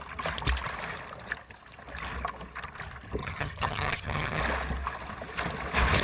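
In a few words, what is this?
whitewater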